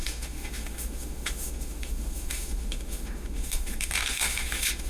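Small cardboard sample boxes being handled and set down: scattered light taps and clicks with papery rustling, busiest about four seconds in.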